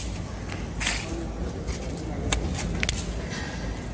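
Twist-grip gear shifter on a 7-speed Rockrider ST 30 mountain bike being turned by hand, giving a handful of sharp, irregular clicks as it steps through the gears.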